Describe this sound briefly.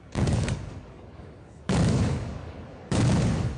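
Aerial firework shells bursting.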